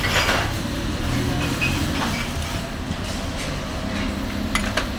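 Steady low rumbling background noise, with a few faint clicks near the end.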